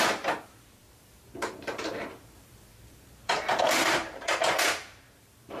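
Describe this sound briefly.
Chrome-vanadium sockets being set one by one into the painted punched-steel insert of a metal socket-set case.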